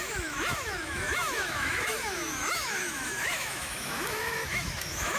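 Several 1/8-scale electric RC circuit cars racing past, their electric motors whining. Each whine rises and then slides down in pitch as a car goes by, one after another.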